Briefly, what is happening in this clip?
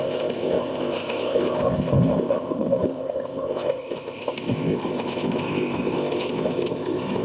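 Scuba divers' exhaled bubbles gurgling and rushing, heard underwater: a steady, dense bubbling with many small pops.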